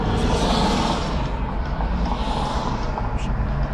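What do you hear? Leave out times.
Steady low hum of a car cabin in city traffic.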